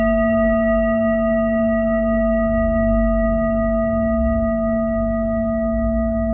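A singing bowl ringing on after being struck: a steady low hum with several higher overtones, slowly fading. It is offered as a listening remedy meant to lighten the head and make ringing in the ears go away.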